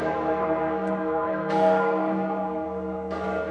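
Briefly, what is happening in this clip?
The Salvator bell, a great church bell tuned to E-flat and cast by Oberascher in 1961, swinging on its own.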